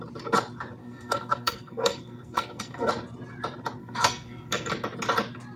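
Irregular clicks and light knocks from a metal scissor-arm microphone boom stand being handled and adjusted at its joints.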